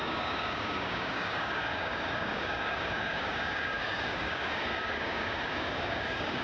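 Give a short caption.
Loud, steady roar of F-35A Lightning single-engine fighter jets, with a thin high whine held over it.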